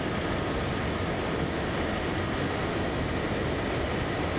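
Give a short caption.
R68 New York City subway car running along the rails, heard from inside the car: a steady, loud rumble of wheels and running gear.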